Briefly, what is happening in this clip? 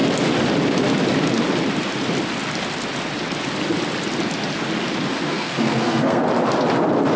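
Thunderstorm.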